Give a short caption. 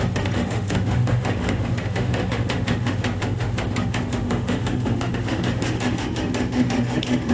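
Motor-driven metal meat grinder running steadily with a constant low hum, its auger crunching sticks of coloured chalk and pushing them out as powder.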